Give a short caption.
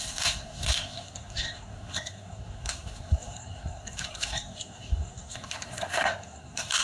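Scattered plastic clicks and light knocks as a hand picks up and turns the Hubsan H507A+ drone's plastic body, its motors not running.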